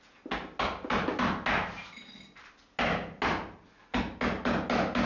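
Sharp taps and knocks of a hand tool on stone as irregular flagstone floor tiles are set, in quick runs of several taps with short pauses between them.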